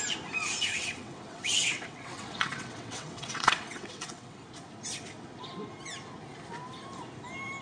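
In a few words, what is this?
animal calls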